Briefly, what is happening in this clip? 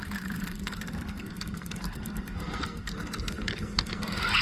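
River water at the bank.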